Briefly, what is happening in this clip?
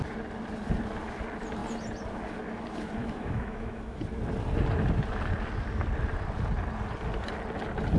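Trek Stache 29-plus hardtail mountain bike riding over a dirt trail: tyres rolling and the bike rattling over the ground, with wind on the microphone.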